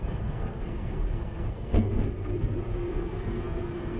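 Bicycle ride on rough asphalt: a steady rolling rumble of tyres and wind on the action camera's microphone, with one sharp knock about halfway through as the bike jolts over a bump.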